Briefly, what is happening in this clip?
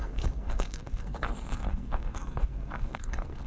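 A person biting into and chewing crispy fried chicken: a dense run of sharp crunches and crackles from the fried coating, coming in several louder clusters.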